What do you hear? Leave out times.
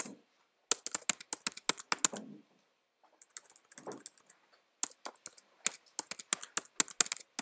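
Rapid keystrokes on a computer keyboard in quick bursts with short pauses: a passphrase being typed in.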